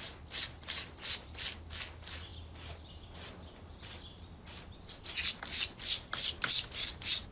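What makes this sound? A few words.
scrubbing brush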